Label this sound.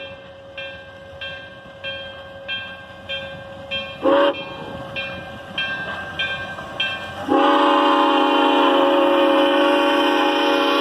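steam locomotive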